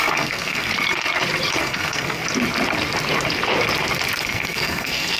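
Nuts and dried fruit (raisins, pistachios, walnuts, almonds, cashews, coconut slices) being pushed off a spatula into a frying pan with a little warm oil, landing with scattered light clicks over a faint sizzle.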